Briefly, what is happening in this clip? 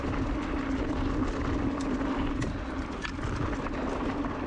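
Specialized Turbo Levo electric mountain bike rolling downhill on a rough dirt trail: continuous tyre rumble with rattles and small knocks over stones, under a steady hum.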